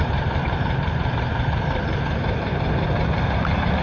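Massey Ferguson 375's Perkins diesel engine idling steadily.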